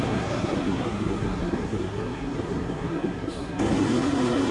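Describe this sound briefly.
Train running through a railway station.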